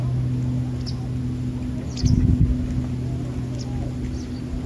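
Short, faint bird chirps scattered over a steady low hum. About two seconds in comes a brief, louder low rumble.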